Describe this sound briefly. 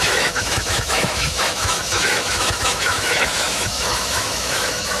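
Vacuum cleaner running with its nozzle worked over the rear footwell carpet, a steady rushing of air with crackly scraping and rattling as it passes over the carpet.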